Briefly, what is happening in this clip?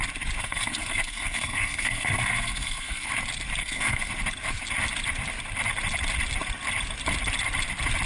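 Mountain bike riding fast down a gravel and dirt trail: steady tyre rumble over the ground, with frequent knocks and rattles as the bike hits bumps.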